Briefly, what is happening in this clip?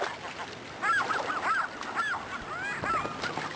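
Gulls calling: a scatter of short arched cries.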